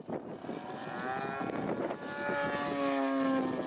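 CAP 232 aerobatic plane flying overhead, its propeller engine note bending up and down in pitch as it manoeuvres and peaking about three seconds in. Wind buffets the microphone at the start.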